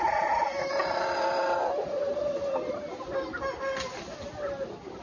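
A rooster crows once, one long crow of about five seconds that sags slightly in pitch near its end. Other chickens in a feeding flock cluck around it.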